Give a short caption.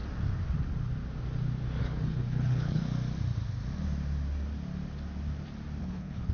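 Rain and wet-road traffic noise on a city street, a steady hiss over a low rumble.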